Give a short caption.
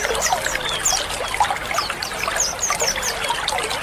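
A colony of white-eyes (pleci) chattering together: a dense, unbroken mass of overlapping short chirps and twitters.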